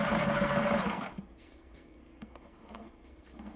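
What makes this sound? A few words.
sewing machine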